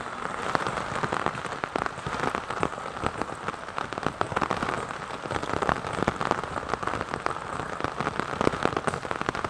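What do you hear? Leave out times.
Heavy rain falling steadily on foliage, with many sharp drop taps.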